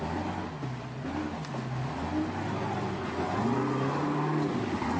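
Truck engine revving, its pitch rising and falling several times, loudest about two thirds of the way through.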